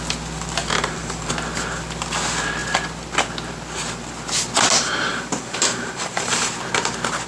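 Plastic bottom cover of a laptop clicking and creaking as it is pressed and worked loose by hand, its snap-in clips giving small scattered clicks, with one louder snap about four and a half seconds in.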